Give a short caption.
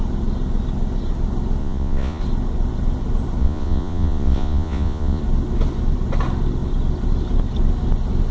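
Corsa C's 1.0-litre Z10XE three-cylinder engine idling at about 1000 rpm.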